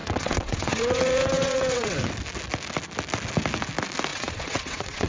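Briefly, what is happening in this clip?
Consumer fireworks going off: dense crackling and rapid popping from firing cakes and fountains.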